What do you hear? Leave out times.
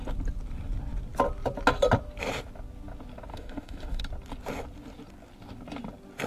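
Tools and metal parts clinking and scraping as a motorcycle's rear wheel is worked off to repair a flat tyre.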